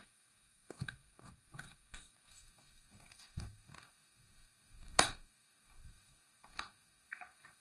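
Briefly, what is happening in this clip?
Alaskan Malamute gnawing and crunching on a big turkey bone: a steady string of irregular cracks and crunches.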